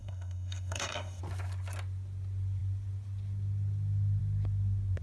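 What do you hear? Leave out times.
Small handling sounds of plastic earbuds and cable.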